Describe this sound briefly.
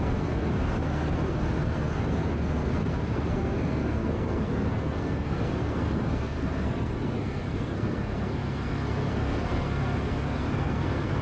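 ATV engine running at a steady cruising speed along a dirt trail, a constant low drone under a haze of tyre and wind noise.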